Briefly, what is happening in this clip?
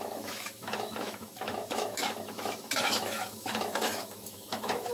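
Steel spatula scraping and stirring spice paste around a nonstick kadai.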